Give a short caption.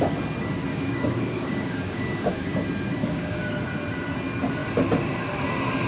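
Series 2 Waratah double-deck electric train running past the platform, its traction equipment giving a steady whine of several tones over the rumble of the cars. A few wheel clacks over rail joints sound through it.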